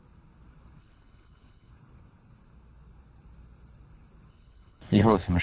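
Crickets chirping: a steady high trill under a second chirp that pulses evenly about two and a half times a second.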